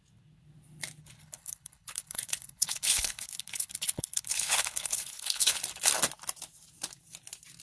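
Foil wrapper of a Topps Chrome baseball card pack being torn open and crinkled: a dense run of sharp crackles that starts about a second in, is loudest in the middle and thins out near the end.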